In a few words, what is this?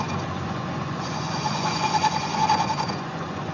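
metal lathe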